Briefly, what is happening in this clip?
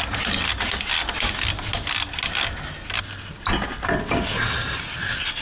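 Socket ratchet clicking in quick runs of ticks as the lower brake caliper bolt is backed out.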